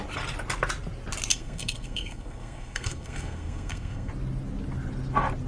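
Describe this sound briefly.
Light clicks and clinks of glass microscope slides being handled and swapped on the microscope stage, scattered irregularly.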